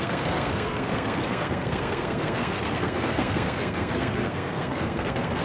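Strong blizzard wind blowing across the microphone: a loud, steady rushing noise with no break.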